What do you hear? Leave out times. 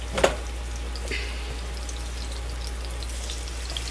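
Turkey necks searing in hot olive oil in a pan, a steady sizzle as they brown.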